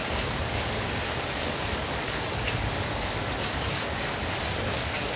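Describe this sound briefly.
Steady rain falling on a tin roof: a dense, even patter with single drops ticking through it.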